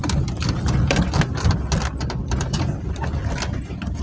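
Jeep driving over a rough unpaved mountain track, heard from inside the cabin: a low, steady rumble with constant irregular rattling and clattering of the body and fittings.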